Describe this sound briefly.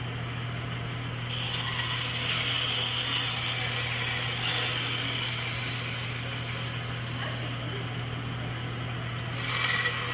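Band saw running with a steady motor hum while its blade cuts through a wooden board, the rasping cutting noise swelling and easing as the wood is fed and turned.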